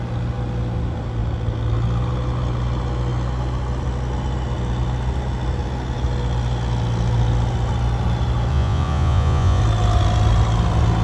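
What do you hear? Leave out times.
Medium farm tractor's diesel engine running steadily while working a muddy rice field.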